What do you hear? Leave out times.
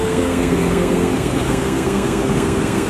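Loud, steady rushing of white water tumbling and churning over rocks at a waterfall, heard close up.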